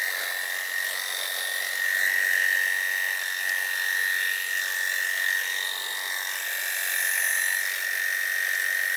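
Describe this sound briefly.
Electric dog grooming clippers running with a steady high buzz while shaving through a poodle's coat.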